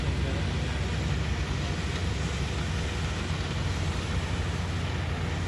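Self-propelled swather (windrower) running while it cuts standing wheat: a steady low engine rumble with an even hiss over it.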